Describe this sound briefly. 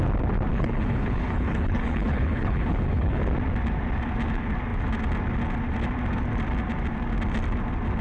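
Heavy wind buffeting on the microphone of a camera riding along on a road bicycle, with tyre and road rumble.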